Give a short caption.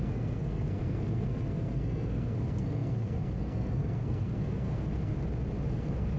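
Jet engines of an Embraer E170 heard inside the cabin, running with a steady low rumble.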